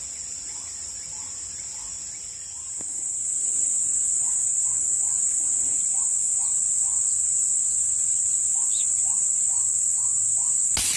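Insects buzzing steadily at a high pitch while a bird calls in runs of short repeated notes, about two a second. Near the end comes a single sharp crack, the loudest sound: a shot from a Sharp Tiger multi-pump air rifle.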